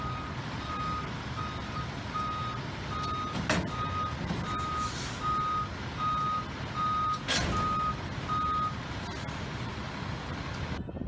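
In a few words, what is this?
reversing alarm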